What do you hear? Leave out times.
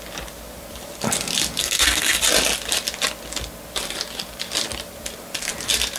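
Crinkling and tearing of plastic trading-card pack wrappers from 2018-19 Panini Prizm basketball retail packs being ripped open and handled.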